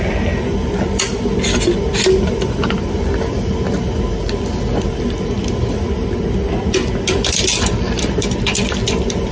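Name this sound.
caulking gun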